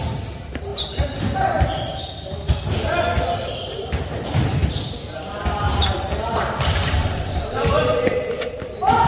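A basketball bouncing on a concrete gym court, short sharp knocks among indistinct voices echoing in a large hall.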